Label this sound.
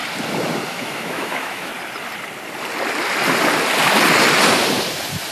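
ocean waves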